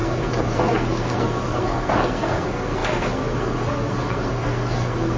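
Room tone with a steady low electrical hum and hiss, and a few faint, scattered ticks.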